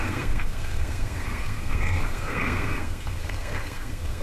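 Kayak paddle blades dipping and splashing in the water with each stroke, over a steady low rumble.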